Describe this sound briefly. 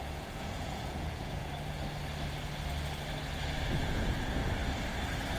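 Class 150 Sprinter diesel multiple unit departing, its underfloor Cummins diesel engines running under power.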